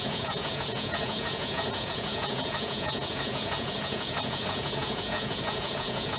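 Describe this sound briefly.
Homemade Stirling engine generator running steadily under a lamp load, a rhythmic beat with a strong steady hiss. It is running lubricant-free on new PTFE piston seals.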